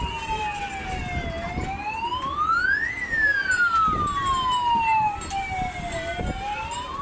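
Siren wail from a children's fairground roundabout with toy fire engines and police vehicles: one tone gliding slowly down, then up, then down again, rising faster than it falls, about once every four to five seconds.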